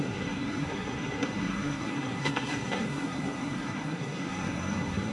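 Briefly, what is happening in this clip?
JCB 3DX backhoe loader's diesel engine running steadily while the backhoe arm swings and empties its bucket of soil into a dump truck.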